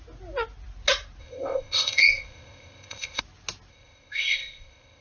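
Indian ringneck parakeets chirping and clicking in short bursts. There is a loud, sharp high call about one and a half seconds in and a brief raspy call near the middle.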